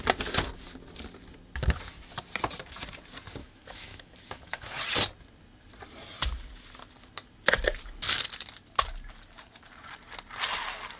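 Hand work on a plastic scale model kit: irregular sharp clicks and small cracks, with several short rasping scrapes.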